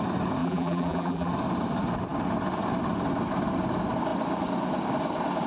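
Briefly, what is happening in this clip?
Simran combine harvester running while it cuts and threshes a standing crop. Its diesel engine, header and threshing machinery make a loud, steady mechanical din that holds level throughout.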